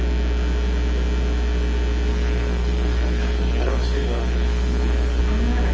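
Steady electrical mains hum on the recording, with a few faint, brief sounds about four seconds in and again near the end.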